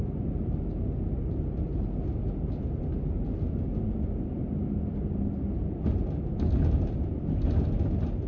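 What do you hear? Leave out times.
A bus on the move: a steady low rumble of engine and road noise.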